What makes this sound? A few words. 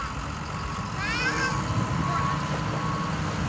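engine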